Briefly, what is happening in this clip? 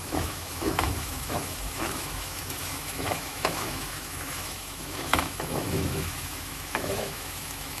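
Wooden spoon stirring coarse bulgur into a hot tomato-paste and vegetable sauce in a coated pot, with irregular scrapes and knocks against the pan over a steady sizzle from the pot.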